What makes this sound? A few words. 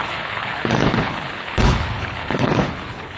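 fireworks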